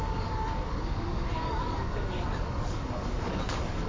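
Outdoor ambience: a steady low rumble with faint voices of people nearby, and a single sharp click near the end.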